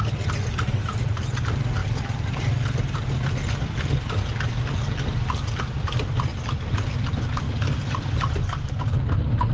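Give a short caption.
Horse's hooves clip-clopping at an even pace on a cobblestone street as it pulls a horse-drawn cart, over a steady low rumble.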